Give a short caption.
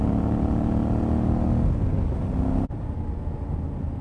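Yamaha Ténéré 700's parallel-twin engine running on the road.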